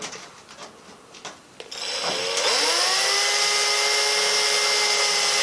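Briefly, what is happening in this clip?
Power drill-driver driving screws through foam roof panels into a wooden frame, the screw heads set flush with the foam.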